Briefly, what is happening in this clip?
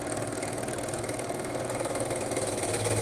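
A wood lathe turning a laminated banjo rim blank while a steel cutting bit cuts into its rough outer surface: steady cutting noise over the lathe motor's hum.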